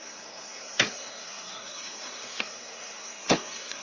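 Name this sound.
hoe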